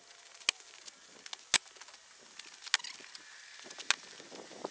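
Wooden boards knocking together as they are laid one on another onto a stack: four sharp wooden clacks about a second apart, the second the loudest.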